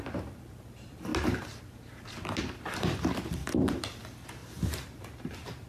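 Kitten scrabbling at and bumping a carpet-covered arch on a hardwood floor: a run of irregular bumps and scratchy scuffles, the loudest thump a little before three and a half seconds in.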